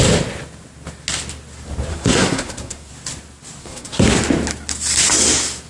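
Footfalls of walking lunges on a wooden gym floor, one thud about every two seconds, with a longer hissing noise near the end.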